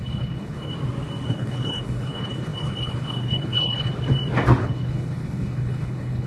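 Waratah train's sliding saloon doors closing: a high-pitched door warning tone beeps repeatedly for about five seconds, and the doors meet with a thud near the end of the beeping. A steady low hum of the carriage runs underneath.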